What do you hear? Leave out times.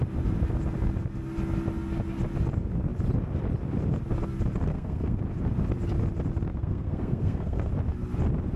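Motorboat engine running under way, a steady hum that shifts slightly in pitch now and then, over a constant rush of wind on the microphone.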